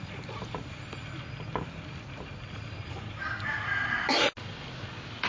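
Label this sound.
rooster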